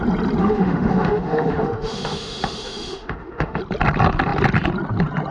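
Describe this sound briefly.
Scuba diver breathing underwater through a regulator.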